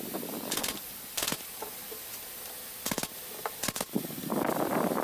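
Pneumatic nail gun firing four times, in two pairs about three-quarters of a second apart, driving nails into the brace joints of a wooden table frame. Each shot is a short, sharp crack.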